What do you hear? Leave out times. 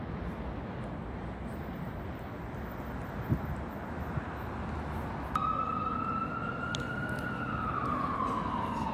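An emergency-vehicle siren wails.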